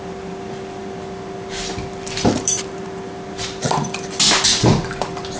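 Pembroke Welsh Corgi barking excitedly for a held-up treat: a handful of short barks in the second half, over a steady low hum.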